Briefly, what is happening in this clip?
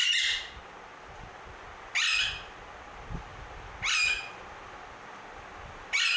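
Green parakeet giving short, harsh squawks while it plays at nibbling a finger. There are about seven in all.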